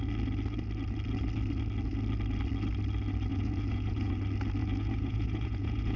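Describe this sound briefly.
ATV engine running steadily while riding along a dirt trail at an even speed, its pitch holding nearly constant throughout.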